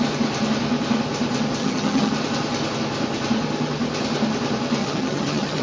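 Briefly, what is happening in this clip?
A small electric machine running with a steady low hum, swelling slightly a couple of times.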